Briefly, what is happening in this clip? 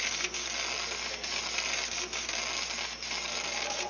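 Laser engraver at work.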